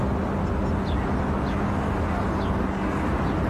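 Steady outdoor background noise with a low hum, and faint short high chirps recurring about twice a second.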